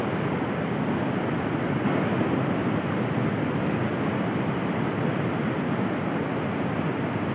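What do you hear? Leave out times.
River water flowing, a steady unbroken noise.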